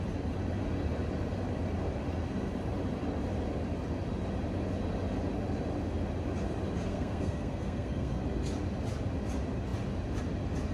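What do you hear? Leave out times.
A freight train's empty open-top rock cars rolling past close by: a steady, heavy rumble of steel wheels on rail.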